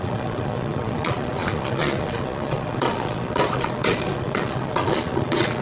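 A metal spoon scraping and knocking against a plastic bowl while scraping out melted butter: sharp, irregular clicks that start about half a second in and come more often in the second half.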